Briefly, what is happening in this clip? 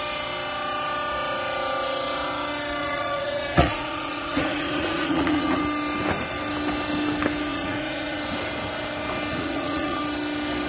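A twin-chamber hydraulic clothing baler's electric motor and hydraulic pump run with a steady hum.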